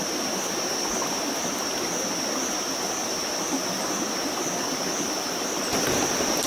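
A stream flowing over rocks, with insects buzzing on one steady high-pitched note. A few faint clicks near the end.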